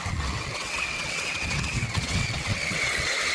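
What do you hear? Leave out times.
Skis sliding downhill over packed, tracked snow: a hiss and scrape that grows louder as the run picks up, with wind buffeting the microphone in low rumbles.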